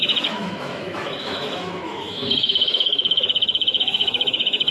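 European greenfinch singing: a loud, rapid trill that stops about half a second in, then, after a short pause, another long rapid trill from about halfway through.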